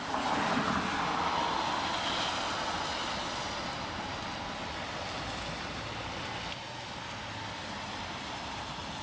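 Car tyres hissing on a rain-soaked road as a car passes. The rush swells about half a second in and fades slowly over several seconds, over a steady wash of wet-street noise.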